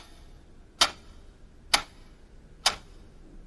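A clock ticking, one sharp tick a little under every second, five ticks in all, over a faint low hum.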